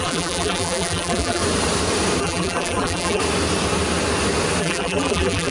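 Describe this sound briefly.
Steady jet-turbine noise from a parked C-17 transport aircraft, a constant, unbroken whine and rush.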